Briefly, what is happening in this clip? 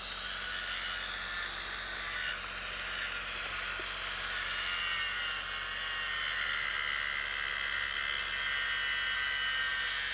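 Angle grinder grinding the welds of a steel patch plate on a leaking pipe, a steady high whine whose pitch wavers slightly as the disc is worked along the seam.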